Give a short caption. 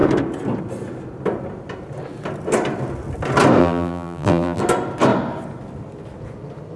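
Steel rotisserie basket and spit being set into a gas grill's rotisserie mounts: a run of metal clanks, knocks and scrapes, a few with a brief metallic ring.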